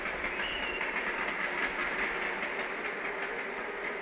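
Fireworks crackling: a dense, steady crackle of many small pops from bursting stars in the sky.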